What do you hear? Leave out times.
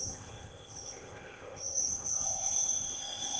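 DEMU train wheels rolling on the track, heard from inside the coach.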